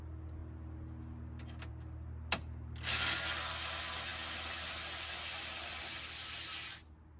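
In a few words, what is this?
power ratchet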